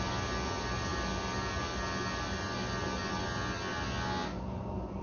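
Electric pet grooming clippers running with a steady buzz, switched off suddenly about four and a half seconds in.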